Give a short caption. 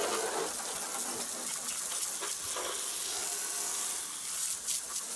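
Garden hose spray gun jetting water onto a plastic Waste Hog container and the paving: a steady hiss and splash of spray rinsing off the cleaning foam.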